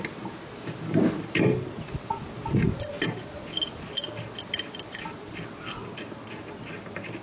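Metal wrenches clicking and clinking on an aquarium's drain fitting as its plug is worked loose: a run of scattered sharp clicks and light knocks, the loudest about one and two and a half seconds in, thinning out towards the end.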